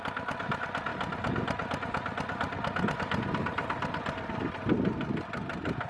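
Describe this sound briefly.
Kubota two-wheel walking tractors' single-cylinder diesel engines chugging under load as they pull loaded trailers through mud: a rapid, steady beat of firing pulses.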